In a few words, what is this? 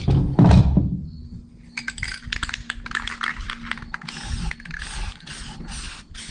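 spray can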